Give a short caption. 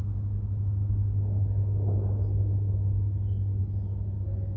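Steady low engine hum and rumble.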